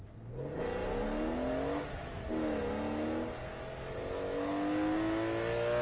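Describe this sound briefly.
BMW E46 M3's S54 straight-six breathing through an Eventuri carbon-fibre intake, heard from inside the cabin.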